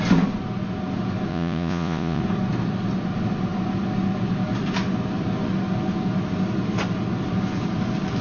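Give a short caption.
Steady mechanical hum of kitchen machinery running, with a few light clicks and knocks on stainless steel as a griddle is wiped down.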